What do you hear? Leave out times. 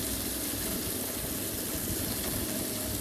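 Sliced onions sizzling steadily in hot mustard oil in an aluminium kadai as they fry, stirred with a wooden spatula, with an occasional light knock of the spatula on the pan.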